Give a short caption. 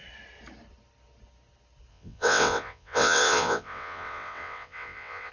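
Traxxas Unlimited Desert Racer's brushless motor and drivetrain whirring in four short throttle bursts, in two pairs, as the wheels spin freely with the truck held off the ground. A fainter whir carries on between the pairs.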